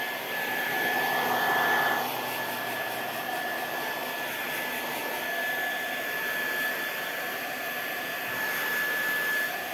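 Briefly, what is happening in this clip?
Gaabor GHD N700A hair dryer running steadily.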